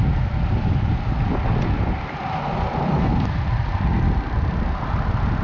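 Steady rumble and hum of road traffic crossing the concrete highway bridges overhead, mixed with wind buffeting the microphone in gusts.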